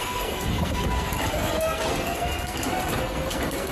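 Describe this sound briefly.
An R188 subway train pulling out of an elevated station and moving away.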